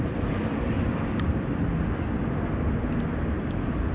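Steady low rumbling background noise, with a few faint clicks about one and a half seconds in and again near the end.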